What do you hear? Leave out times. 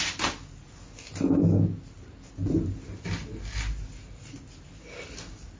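Handling noise at a painting table.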